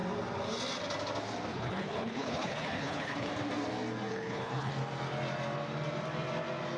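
A drag car accelerating hard down the strip: the engine note climbs in several rising sweeps as it shifts up through the gears, then holds a steady high note. A short burst of noise comes about half a second in.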